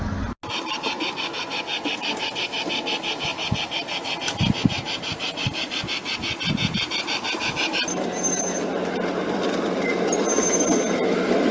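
G-scale model steam locomotive running with its sound unit giving a steady chuff, several short hissing puffs a second. About 7.5 s in this gives way to the steadier rolling noise of a model train running on the track, growing louder near the end as the coaches pass close by.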